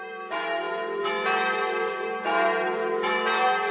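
Church bells ringing faintly, a new strike about once a second, each ringing on under the next.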